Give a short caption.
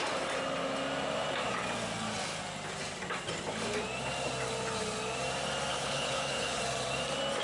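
Hitachi EX120 hydraulic excavator's diesel engine working under load while digging and swinging mud, its pitch rising and falling again and again as the hydraulics are worked.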